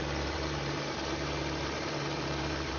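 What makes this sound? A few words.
tractor engine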